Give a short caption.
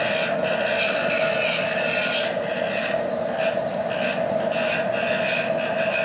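Wood-pellet burner of a stainless-steel portable pizza oven burning with a fast, irregular crackle, over the steady hum of its small DC blower fan running at reduced voltage.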